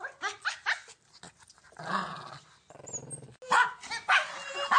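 Small dogs, a toy poodle and a shih tzu, play-fighting: a quick run of high yapping barks, a rough growl about one and a half seconds in, then more barks and yips near the end.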